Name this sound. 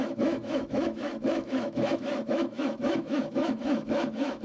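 hand saw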